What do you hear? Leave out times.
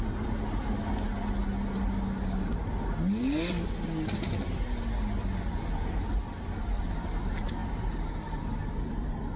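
BMW Z4 3.0si's N52 straight-six, fitted with an aFe intake and modified exhaust, running on the road at a steady engine note with a deep rumble.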